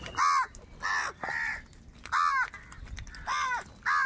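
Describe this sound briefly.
House crows cawing: about eight loud, harsh caws, some single and some in quick pairs.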